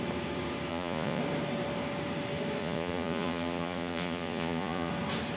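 Steady room noise with a constant hum. In the second half come about five short crinkles of a clear plastic evidence bag being handled.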